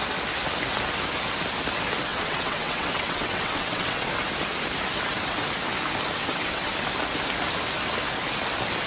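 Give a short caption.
Steady rain falling, an even unbroken hiss with no thunder.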